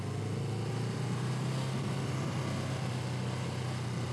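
Motorcycle engine running steadily at low speed, with an even hum.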